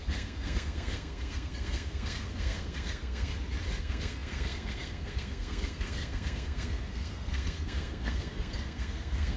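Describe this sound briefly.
Loaded BOXN open coal wagons of a freight train rolling past, their wheels clattering steadily over the rail joints with a deep rumble.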